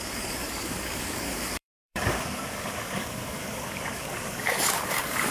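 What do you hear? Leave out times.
Water splashing as a person swims in a river pool, over a steady rush of water.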